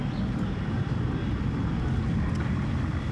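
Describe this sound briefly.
An aircraft flying over, picked up by a camcorder's microphone: a steady low rumble.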